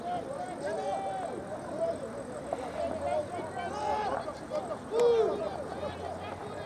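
Distant shouts and calls from rugby league players across an open field, going on throughout. A faint, low, steady hum joins in about two and a half seconds in.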